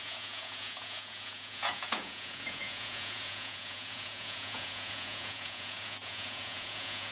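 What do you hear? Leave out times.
Bean sprouts, cabbage, carrot and ham sizzling steadily in a hot nonstick frying pan over a gas flame. Several sharp knocks of wooden cooking chopsticks against the pan stand out over the hiss.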